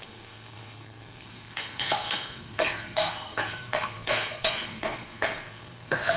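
Batter for a sourdough starter being stirred and scraped in a stainless steel bowl: quick scrapes and knocks about three a second, starting about one and a half seconds in, each leaving the metal bowl briefly ringing.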